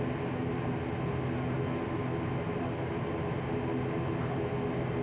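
ATR 72-500 turboprop engine and propeller running steadily while the airliner taxis, heard inside the passenger cabin: an even, low drone with several steady tones over a hiss.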